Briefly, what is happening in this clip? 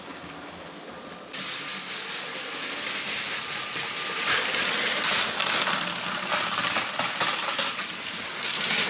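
LEGO Power Functions train motors whirring and plastic wheels clattering over the track as model trains run past, swelling and fading several times as they come close and move away, with a few sharp clicks along the way.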